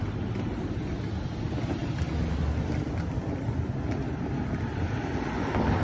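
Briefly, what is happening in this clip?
Street traffic running steadily along a city road.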